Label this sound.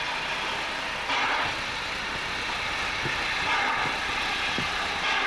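steam locomotive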